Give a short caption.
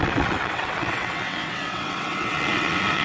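Window-type air conditioner running, its fan and compressor giving a steady whirring hum with several steady tones, on test with a newly fitted thermostat.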